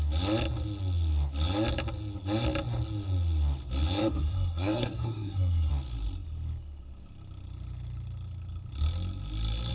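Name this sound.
car exhaust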